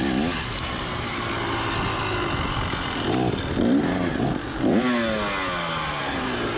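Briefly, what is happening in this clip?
Off-road motorcycle engine being ridden hard, its pitch rising and falling over and over as the throttle is opened and closed.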